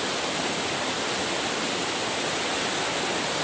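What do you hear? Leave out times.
Steady rushing of fast-flowing water, a river or burn running high after heavy rain, an even hiss with no change in level.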